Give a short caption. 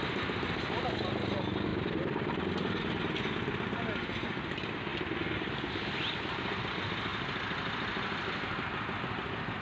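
Steady outdoor traffic noise.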